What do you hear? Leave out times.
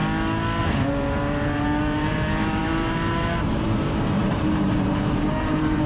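Supercharged BMW M54B30 straight-six heard from inside the race car's cabin on a hard lap. The engine note climbs under full throttle and falls back sharply several times at upshifts.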